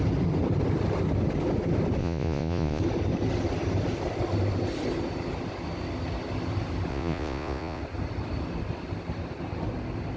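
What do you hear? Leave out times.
Electric metro trains running through a station: a faint rising motor whine as a train pulls away.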